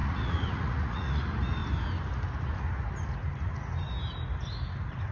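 Outdoor wind rumbling low and steady on the microphone, with a few short bird chirps that fall in pitch.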